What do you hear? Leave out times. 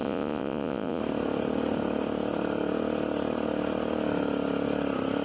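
Yamaha XTZ125 trail bike's single-cylinder four-stroke engine running as the bike is ridden, its note rising and falling with the throttle.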